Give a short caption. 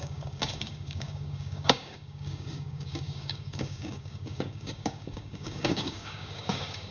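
Small knife slitting and scraping along packing tape on a cardboard box, with scattered clicks, sharp ticks and rustles of tape and cardboard.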